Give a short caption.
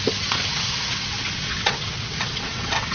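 Food sizzling as it cooks, a steady hiss broken by scattered clicks and taps of a cooking utensil turning it.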